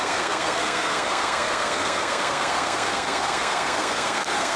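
Steady loud rush of water pumped at speed up the ramp of an indoor sheet-wave surf simulator, spraying and churning around a bodyboard.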